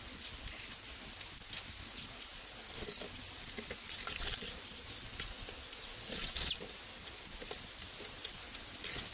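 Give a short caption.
A steady, high-pitched, evenly pulsed insect trill, like a cricket's, runs throughout. A few sharp knocks sound at scattered moments, and there are a few faint short chirps.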